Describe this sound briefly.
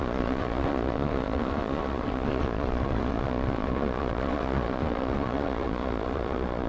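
Train running through a railway station.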